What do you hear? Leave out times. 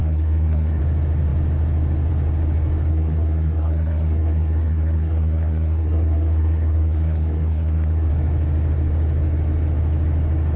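Heavy truck's diesel engine heard from inside the cab, a steady low drone as it pulls uphill under load, holding an even pitch with no shifts.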